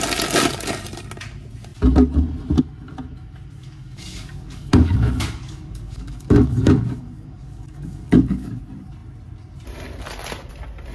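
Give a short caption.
Things being put away by hand.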